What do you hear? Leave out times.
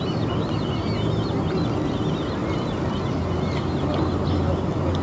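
Great crested grebe chick begging for food.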